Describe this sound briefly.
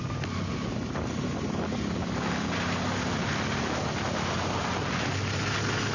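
Motorcycle engine running steadily while riding along a road, with wind rushing over the microphone.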